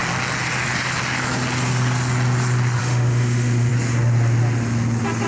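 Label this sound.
aircraft engine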